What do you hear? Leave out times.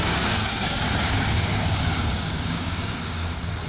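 Siemens Desiro Classic diesel multiple unit (DB class 642) passing close by, its diesel engine drone and wheel-on-rail rolling noise.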